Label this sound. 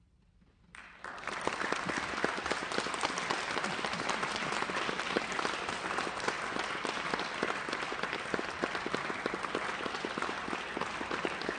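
applause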